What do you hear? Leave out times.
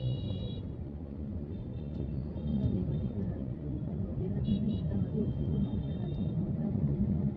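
Busy street traffic: a steady rumble of engines and voices, with short high-pitched vehicle horns beeping again and again.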